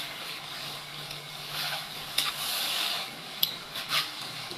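Handling noise of a phone being moved and set down against bedding: rubbing and rustling with a few light knocks, and a stretch of hiss from about one and a half seconds in.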